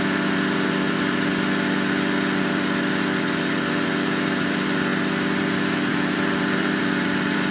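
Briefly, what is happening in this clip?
Petrol-engined inflator fan running steadily, blowing cold air into a hot air balloon envelope during cold inflation.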